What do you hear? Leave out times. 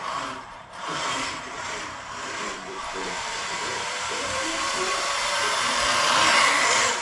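Mini RC drift car's Furitek Hellfire 5500kv brushless motor whirring, with its tyres hissing on the hard floor as it drifts around.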